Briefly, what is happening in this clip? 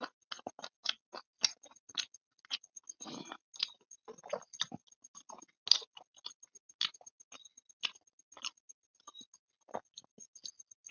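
Close-miked eating of puri with curry: irregular wet mouth clicks and lip smacks while chewing.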